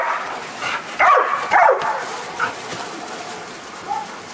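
Dog barking: three short barks in the first two seconds, then quiet.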